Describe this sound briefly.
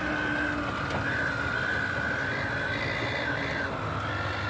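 Diesel farm tractor engines running under load.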